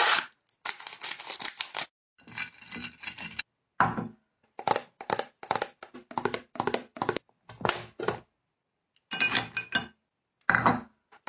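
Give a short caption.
Snack packaging being opened by hand: cardboard boxes and foil wrappers tearing and crinkling in many short bursts.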